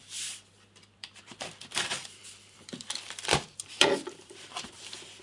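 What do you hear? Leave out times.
Cardboard carton being handled and opened.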